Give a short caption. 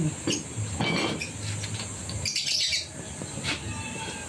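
Birds chirping and squawking.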